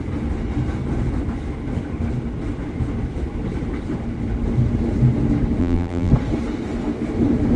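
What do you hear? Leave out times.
KRL Commuter Line electric multiple unit running on the tracks.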